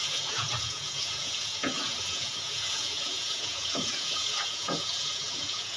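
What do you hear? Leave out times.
Spice masala frying in a non-stick kadai, with a steady sizzling hiss, while a wooden spatula stirs it, knocking and scraping against the pan a few times.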